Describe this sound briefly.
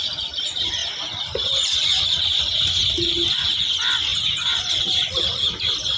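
Steady high-pitched chirring of insects, such as crickets or cicadas, running on without a break.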